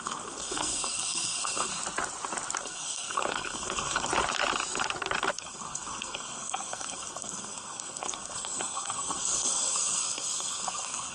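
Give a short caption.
Scuba diver breathing through a regulator underwater.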